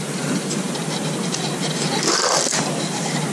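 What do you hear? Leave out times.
Centerpin reel spool spinning under the angler's hand while a hooked fish is being played, a faint whirring scratch.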